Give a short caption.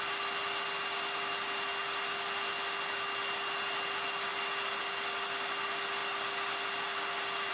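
Vacuum cleaner running steadily: an even rushing hiss with a constant whine, no change in pitch or loudness.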